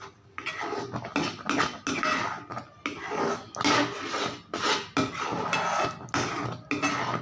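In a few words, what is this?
stirring spoon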